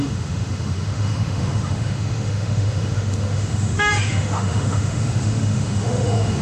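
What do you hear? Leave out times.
Steady outdoor din of road traffic and people talking, with a vehicle horn tooting briefly.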